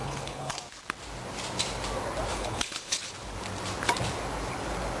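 Airsoft pistols firing: about half a dozen sharp single pops spread over several seconds, the loudest near the end.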